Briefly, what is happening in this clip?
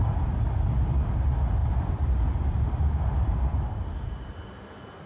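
Cabin noise of a Hayabusa Shinkansen bullet train at speed: a steady, loud low rumble of running gear and air.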